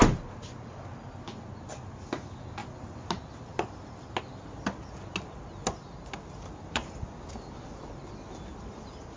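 A car door slams shut, then footsteps on concrete, about two a second for several seconds, before they stop.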